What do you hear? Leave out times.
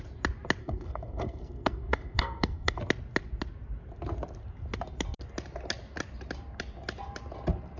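Pomegranates being cut with knives and torn open by hand over an enamel basin.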